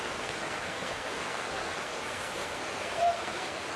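Steady, even hiss of outdoor ambience at a rugby sevens match, with one short shouted call about three seconds in.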